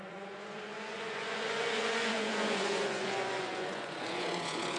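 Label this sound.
race car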